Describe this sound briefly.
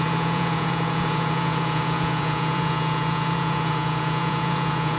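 Quadcopter's electric motors and red propellers running steadily in flight, heard from a camera mounted on the frame: a loud, even drone with a high whine that holds nearly level, drifting only slightly.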